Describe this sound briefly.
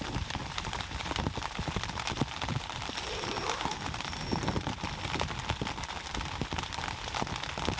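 Heavy rain drumming on a camping tent, heard from inside: a dense, continuous patter of drops striking the tent fabric.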